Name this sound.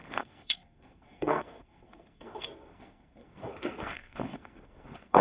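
bench vise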